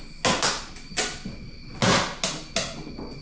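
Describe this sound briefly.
Irregular sharp clicks and knocks.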